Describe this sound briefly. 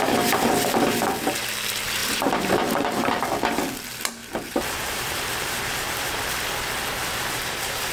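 Pasta sauce sizzling and bubbling in a pan on a gas burner, a steady hiss.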